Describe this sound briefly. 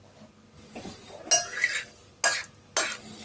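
A metal spoon scraping and clinking against a ceramic bowl as wet, saucy ration meals are scooped and squeezed out of foil pouches. The clicks and scrapes come in irregular clusters.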